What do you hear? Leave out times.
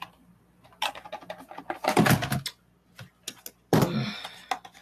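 A small boxed item, an adjustable phone/tablet stand, is handled and worked out of its cardboard box: irregular clattering and rustling with sharp knocks.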